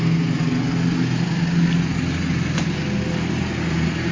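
Steady engine hum, even in pitch, with one sharp click nearly three seconds in.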